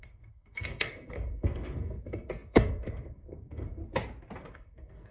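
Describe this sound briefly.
Irregular wooden knocks, thuds and scraping as a long-handled steel bar strikes and pries at the old barn wall's timbers, about half a dozen hard hits.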